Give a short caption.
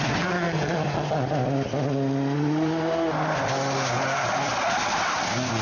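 Rally cars, among them a Citroën C3 Rally2, driven hard on a tarmac test road: engines rev up and drop back through gear changes as they pass, with tyre squeal, in several successive passes.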